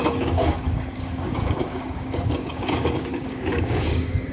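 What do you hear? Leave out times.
Hydraulic breaker on a wheeled excavator pounding the concrete of a road bridge to demolish it: a rapid, continuous hammering over the steady hum of the excavator's engine.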